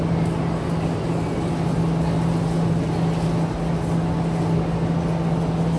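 A steady low hum over an even background of indoor store noise.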